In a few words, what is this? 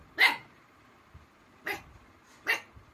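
dog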